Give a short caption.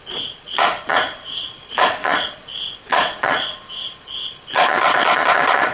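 Honda Harmony 1011 riding mower's starter solenoid clicking each time the key is turned, first in pairs of sharp clicks.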